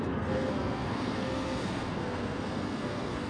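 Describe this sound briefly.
A steady, dense background noise track with a traffic-like rumble and hiss and no distinct events.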